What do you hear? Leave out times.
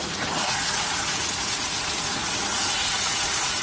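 Eggplant and minced chicken adobo sizzling in a pan while a wooden spoon stirs it.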